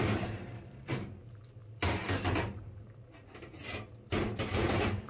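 A run of sudden knocks and clatters from things being handled at the stove: about five in all, the loudest right at the start and about two and four and a half seconds in. A low steady hum runs underneath.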